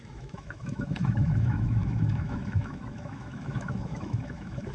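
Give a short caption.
Scuba diver breathing through a regulator underwater: several bouts of low bubbling as exhaled air streams out, with a brief hiss of inhalation between some of them.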